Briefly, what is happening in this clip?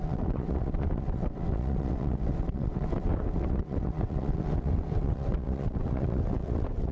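Yamaha outboard motor driving an aluminium Kazanka boat at speed, with wind on the microphone and water spraying off the hull.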